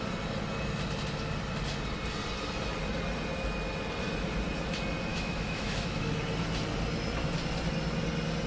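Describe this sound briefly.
Interior of a VDL SB200 single-deck bus under way: steady engine and drivetrain running with a faint whine, and interior fittings rattling and clicking.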